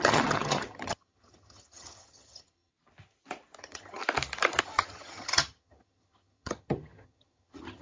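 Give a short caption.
Wrapping material being crinkled and torn by hand in several separate bouts with short silences between them.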